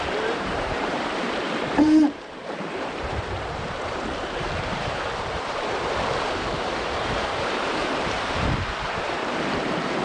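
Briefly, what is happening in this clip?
Wind buffeting the microphone over the rush of water along the hull of a sailing yacht running under spinnaker.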